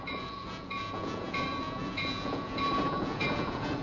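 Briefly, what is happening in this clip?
Diesel locomotive and its passenger cars rolling past.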